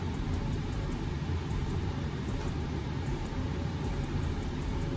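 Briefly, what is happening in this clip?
A steady low rumbling background noise with a faint constant hum in it, unchanging throughout.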